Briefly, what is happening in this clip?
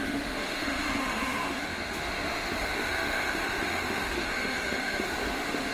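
AirCraft PowerGlide cordless hard floor cleaner running, its twin rotating scrubbing pads spinning on an Amtico floor with a steady motor whir and swish.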